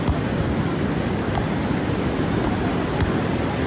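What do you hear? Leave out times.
Steady sound of breaking surf.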